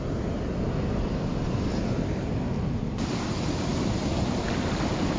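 Ocean surf rushing and washing up a beach, with wind on the microphone. The steady rush turns hissier about three seconds in.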